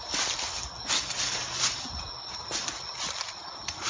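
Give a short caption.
Footsteps crunching and rustling through dry leaf litter and brush, a run of irregular crackles and snaps.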